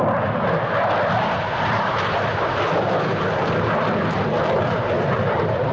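CF-18 Hornet fighter in flight, the loud, steady rushing noise of its twin General Electric F404 turbofan jet engines.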